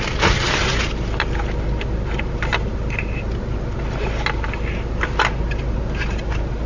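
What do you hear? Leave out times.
Crinkling and scraping of packaging being handled, in several bursts.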